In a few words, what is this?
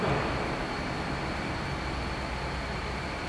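machinery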